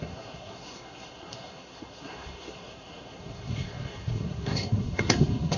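Four-inch steel G-clamp being screwed down onto a plank on a workbench, with a couple of small sharp clicks about four and a half seconds in. A low rumble rises from about three and a half seconds in.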